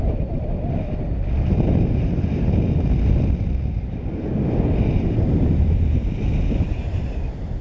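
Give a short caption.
Wind buffeting a harness-mounted action camera's microphone during paragliding flight.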